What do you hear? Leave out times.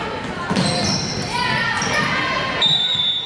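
A basketball being dribbled and bouncing on a hardwood gym floor during play, with players and spectators talking and calling out. The sound echoes in a large gym.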